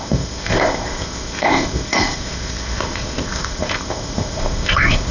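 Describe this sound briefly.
A paintbrush swishing and scraping through thick wet paint in a ceramic plate, with wet squelches and sharp clicks in irregular bursts.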